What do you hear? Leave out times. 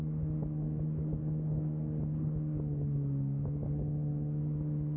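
Jet ski engine running at a steady cruising speed, with wind rushing over the microphone.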